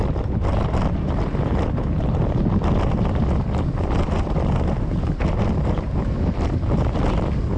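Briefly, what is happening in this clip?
Wind buffeting the microphone over the rumble of a mountain bike's knobby tyres on a gravel trail during a descent, with frequent short rattles and knocks from the bike over bumps.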